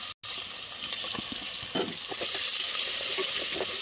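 Chopped onions sizzling in hot oil in an aluminium pressure cooker, stirred with a wooden spatula that scrapes the pan. The sizzle grows louder about halfway through.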